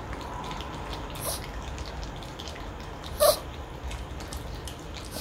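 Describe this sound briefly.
Chihuahua vocalizing with its teeth bared.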